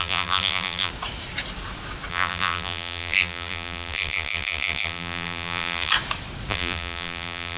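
Pressed eyeshadow being scraped and crumbled in its plastic compact with a small tool, light scratchy clicks. A little past the middle the upturned compact is tapped about seven times in quick succession to knock the crushed powder out, followed by a couple of single clicks.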